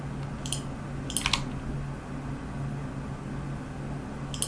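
A few scattered clicks from a computer keyboard and mouse, over a low, steady hum.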